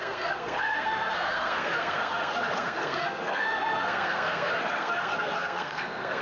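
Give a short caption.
A studio audience laughing loudly, many voices overlapping in one long, unbroken wave of laughter.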